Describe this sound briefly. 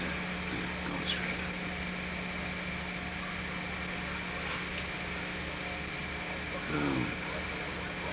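Steady hum with a higher whine and a hiss underneath, unchanging throughout.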